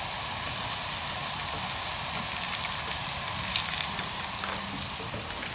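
Tofu sticks sizzling steadily in hot oil in a frying pan as more pieces are laid in, with fine crackling.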